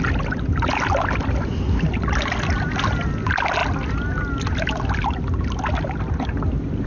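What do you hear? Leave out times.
Hands and arms sloshing and splashing through shallow muddy water, in irregular bursts.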